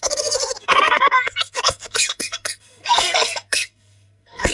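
High-pitched laughter in quick repeated bursts, trailing off into shorter breathy giggles and gasps.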